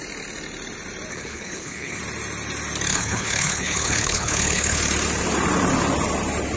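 A motor vehicle passing by on a nearby road: its engine hum and tyre noise grow louder from about one and a half seconds in, peak near the end, then begin to fade.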